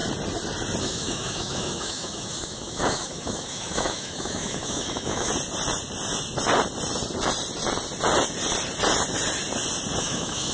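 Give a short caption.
Three small 10¼-inch-gauge steam locomotives pull away together.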